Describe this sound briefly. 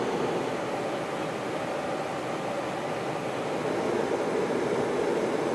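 Steady cabin noise of a Canadair Regional Jet in flight: the even rush of airflow and its rear-mounted jet engines, heard from a passenger seat.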